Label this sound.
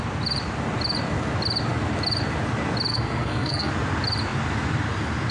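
cricket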